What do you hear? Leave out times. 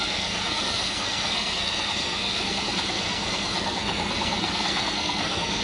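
Homemade band sawmill running steadily, its band blade sawing lengthwise through wooden beams. The machine sound holds at an even level throughout.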